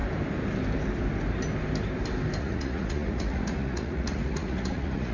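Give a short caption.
Indian Railways electric freight locomotive and loaded flat wagons rolling slowly past, a steady rumble and hiss.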